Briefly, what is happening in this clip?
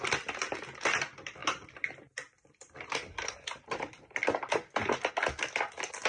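Clear plastic packaging crinkling and crackling in quick runs of small clicks as a toy action figure is unwrapped from it.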